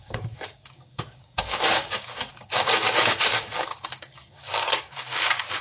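Raw artichoke leaves being pulled off and the heads prised open by hand, a crisp crackling and snapping that comes in three short spells.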